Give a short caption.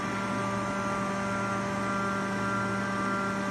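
22 kW rotary screw air compressor running steadily: an even machine hum made of several steady tones from its electric motor and air end.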